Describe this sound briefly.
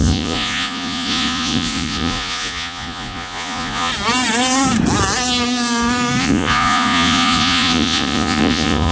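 Gas-powered RC speedboat's two-stroke engine running hard, its high buzzing note rising and falling again and again as the throttle changes through turns.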